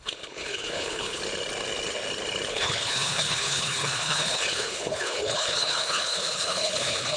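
Husqvarna 345 two-stroke chainsaw cutting a notch into a tree trunk. It picks up about half a second in and runs at high speed under load, and its pitch sags and recovers as the chain bites into the wood.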